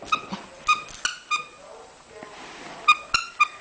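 Brussels griffon giving a series of short, high whimpers at a steady pitch, in small clusters about a second in and again near the end.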